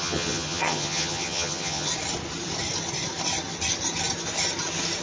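Metal wire whisk swishing and scraping around a cold kadhai, beating cocoa powder, sugar and milk into a chocolate syrup. It is a continuous stirring hiss with faint repeated strokes, and no sizzle, since the pan is not yet on the heat.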